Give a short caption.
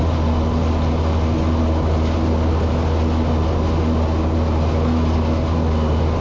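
Steady, loud mechanical hum that does not change: a strong low drone with a few held tones above it.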